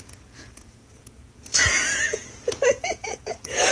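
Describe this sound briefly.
A series of mouth-made fart noises (blown raspberries).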